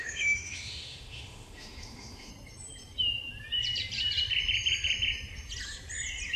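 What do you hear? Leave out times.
Many songbirds singing together, dense overlapping chirps, trills and repeated notes.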